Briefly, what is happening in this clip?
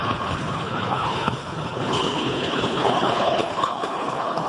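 Several futsal balls being kicked and bouncing on a wooden court in a large sports hall, many short knocks overlapping, with children's voices chattering throughout.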